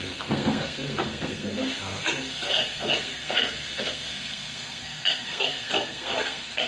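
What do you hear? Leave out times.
A metal spoon scraping and clinking irregularly against a stainless steel pot and a plastic tub as cooked food is scraped into the hot pot and stirred, over a steady sizzle of frying.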